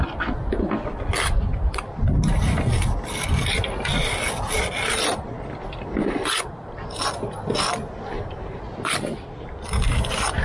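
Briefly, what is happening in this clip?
Steel brick jointer scraping along fresh mortar joints in a brick wall: a run of short, irregular strokes as the joints are tooled to finish the pointing.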